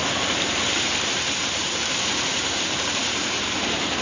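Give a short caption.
Paddy thresher running steadily while rice straw is fed in: a loud, even rush from the threshing drum and fan over the low, regular beat of the tractor engine beside it.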